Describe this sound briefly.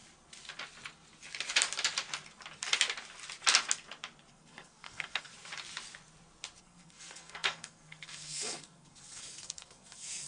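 A paper sewing pattern and shirt fabric being handled and folded back on a table, rustling in irregular bursts, with quick scratching strokes of tailor's chalk marking the dart points.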